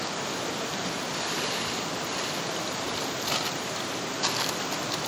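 Steady rushing of river water flowing over rocks, with a few light clicks in the second half.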